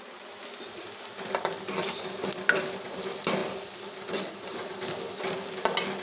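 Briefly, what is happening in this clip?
Chopped onions sizzling in hot oil in a steel kadhai for a tadka.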